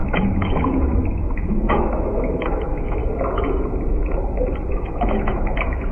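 A steel ladle stirring milk sharbat in a large steel pot: faint sloshing with light scrapes and clinks of the ladle against the pot.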